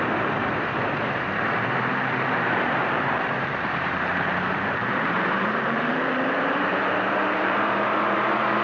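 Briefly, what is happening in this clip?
Pulling tractor's engine running.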